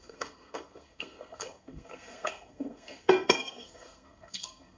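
Metal fork and spoon tapping and scraping on ceramic plates while eating: a series of faint, irregular clinks, the loudest a little over three seconds in.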